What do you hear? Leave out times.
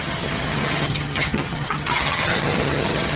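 Low steady rumble of a vehicle engine running, with a few light clicks.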